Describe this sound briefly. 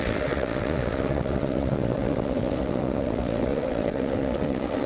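Longboard's urethane wheels rolling fast down an asphalt road: a steady, unbroken rolling rumble with some wind on the microphone.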